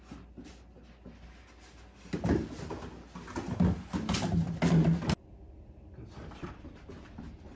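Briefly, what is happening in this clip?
A puppy nosing at cardboard scent boxes on a carpeted floor while a person handles a box.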